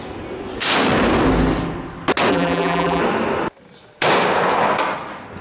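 Three heavy rifle shots fired from inside a room, a second and a half to two seconds apart, each ringing out into a long echoing tail, with a fainter crack after the third; the sound cuts off abruptly twice between shots.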